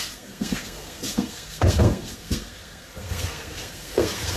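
Handling noise at a wooden workbench: rustling and a few dull thumps as tree-climbing rope and gear are set down and picked up. The loudest thump comes about two seconds in, with two more near the end.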